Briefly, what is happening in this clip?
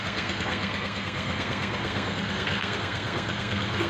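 An engine running steadily at idle with a low, even hum, slowly growing fainter, over the hiss of falling rain.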